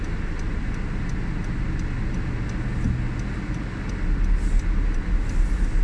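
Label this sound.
car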